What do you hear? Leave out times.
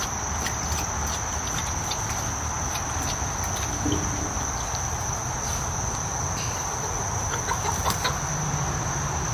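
Insects buzzing in one steady high tone over a low outdoor rumble.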